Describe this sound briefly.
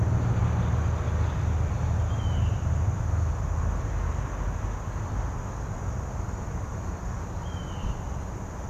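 A steady, high-pitched chorus of insects chirping, with a few short bird chirps scattered through it. A low hum sits underneath.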